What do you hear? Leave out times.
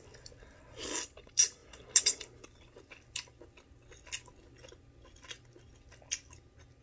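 A person chewing king crab meat.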